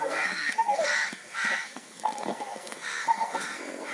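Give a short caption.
Birds calling.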